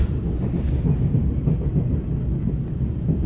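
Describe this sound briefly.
Steady low rumble of a Taiwan Railways express train running at speed, heard from inside the passenger car, with a few faint clicks from the wheels and car.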